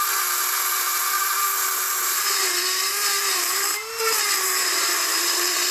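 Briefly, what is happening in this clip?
Dremel rotary tool with a cut-off wheel grinding away thick steel on a car's bumper-beam mount. It whines at a steady high pitch.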